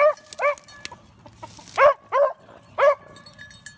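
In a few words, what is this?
dog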